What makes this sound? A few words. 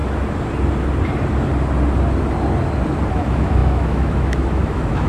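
traffic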